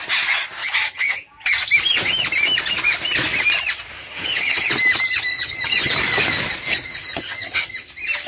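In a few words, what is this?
animal chirps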